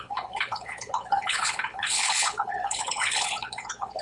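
Water sloshing, splashing and dripping as a small clear container is dipped into a tank and filled, with louder splashes about two and three seconds in.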